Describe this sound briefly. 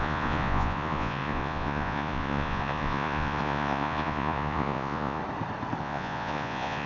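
Steady wash of road traffic on a highway bridge, a continuous noise with no distinct passes.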